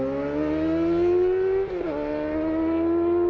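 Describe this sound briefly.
Sportbike engine under hard acceleration, pulling away through the gears. Its note climbs in each gear and drops at each upshift.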